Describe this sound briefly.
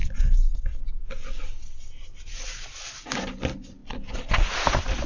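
A sheet of paper being handled and folded: rustling and sliding as it is turned and smoothed, with sharp clicks as folds are pressed flat.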